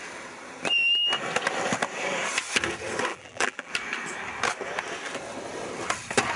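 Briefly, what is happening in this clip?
Skateboard wheels rolling on concrete, with many sharp clacks of the board popping, landing and striking ledges and coping.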